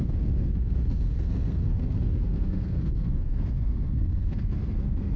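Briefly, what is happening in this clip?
Honda VFR800's V4 engine running at a steady cruise while riding, largely buried under loud, steady wind rumble on the microphone.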